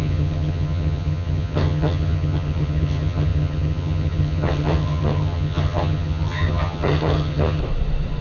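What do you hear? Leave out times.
Interior sound of a JR West 223-series electric train gathering speed: a steady low rumble of wheels on rail.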